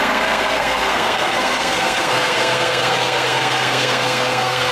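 Emergency medical helicopter departing low overhead: a steady turbine whine and rotor noise that swells in the first second and eases off slightly near the end.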